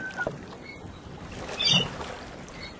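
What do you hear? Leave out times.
Australian bush birds calling at dawn.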